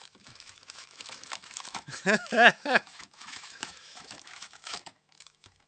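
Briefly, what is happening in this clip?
Card-pack wrappers being torn open and crinkled in the hands, a run of short crinkling rustles.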